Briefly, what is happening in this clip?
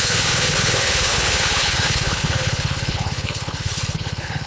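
An engine running with an even chugging beat.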